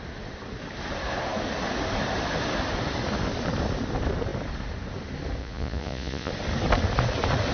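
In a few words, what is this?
ocean waves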